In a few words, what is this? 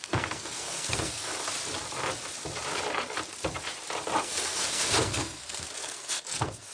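plastic wrap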